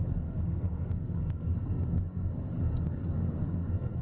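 A car driving along, its road and wind noise a steady low rumble heard from inside the vehicle, with one small click about three seconds in.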